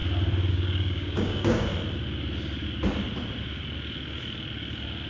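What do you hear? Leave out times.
Boxing gloves landing punches in sparring: about six sharp smacks.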